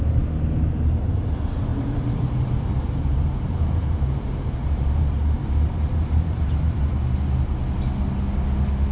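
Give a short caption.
Dual-sport motorcycle engine idling steadily, heard close from the bike itself.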